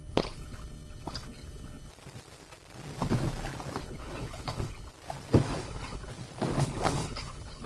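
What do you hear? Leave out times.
Sit-on-top kayak being paddled.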